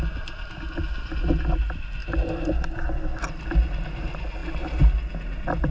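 Underwater ambience: a steady low rumble of moving water with a faint steady hum and scattered small clicks, a cluster of them near the end.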